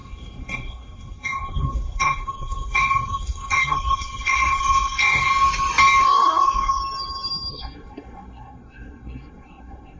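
Metra bilevel commuter train pulling into a station and braking to a stop, with a steady brake squeal and metallic wheel clanks about every three-quarters of a second. The clanks grow louder as the cars come alongside, then the sound dies away about seven and a half seconds in as the train stops.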